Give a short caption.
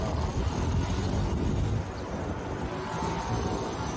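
Traffic noise from cars passing on a city street.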